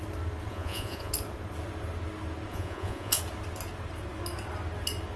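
Adjustable wrench clinking against a brass concealed-valve fitting as it is turned and re-gripped: about six sharp metallic ticks, the loudest about three seconds in, over a low steady hum.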